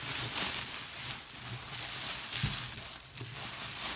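A pile of metal costume jewelry (chains, necklaces, bracelets) clinking and jingling as a hand stirs through it, with many quick metallic clinks close together.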